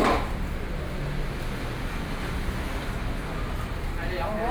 Jilin Rd., Taipei City - Walking on the road
Walking on the road, from Dehui St. to Nong'an St., A variety of restaurants and shops, Pedestrian, Traffic Sound, Motorcycle sound
Binaural recordings, ( Proposal to turn up the volume )
Zoom H4n+ Soundman OKM II
15 February, 17:46